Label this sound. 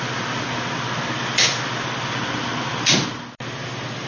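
click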